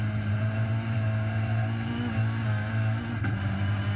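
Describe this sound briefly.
Rallycross car engine heard from inside the stripped, caged cabin while it is driven hard on track, loud and steady under load.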